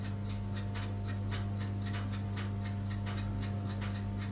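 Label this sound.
electrical hum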